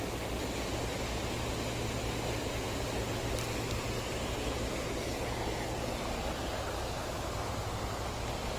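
Steady rush of creek water spilling over a small riffle.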